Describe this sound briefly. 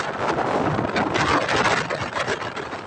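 Wind buffeting the microphone of a moving motorcycle, mixed with its engine and road noise.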